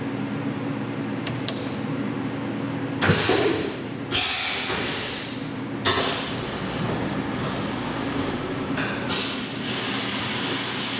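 CNC vertical milling machine starting its program: a steady hum from the running machine with several loud hissing rushes, each a second or two long, as the cycle gets under way; a sharp click comes with the first rush about three seconds in.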